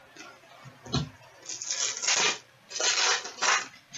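Crinkling rustle of a foil trading-card pack wrapper and cards being handled, in a few short bursts, with a soft knock about a second in.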